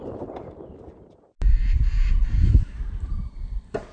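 Outdoor tennis-court ambience with a loud low rumble of wind on the microphone lasting about a second, starting abruptly at a cut, then a sharp knock near the end.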